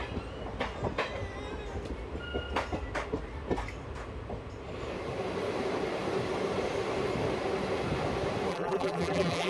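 Passenger train running along the track, with the clatter and knocks of wheels over rail joints and a few brief squeaks. From about halfway through it becomes a louder, steady rush.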